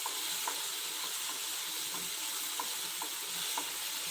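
Chopped onions and ginger-garlic paste sizzling in hot oil in a nonstick pan while being stirred with a wooden spatula: a steady frying hiss with small irregular ticks, the sauté that cooks off the paste's raw smell.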